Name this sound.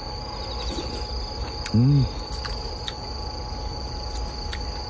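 cricket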